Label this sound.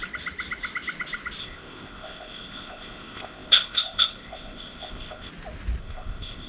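frog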